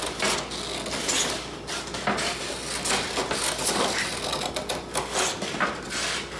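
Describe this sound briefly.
Two pairs of scissors snipping through construction paper in an irregular run of short cuts, with the paper rustling.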